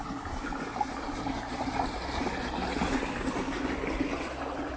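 Shallow forest stream running and babbling over stones and small cascades.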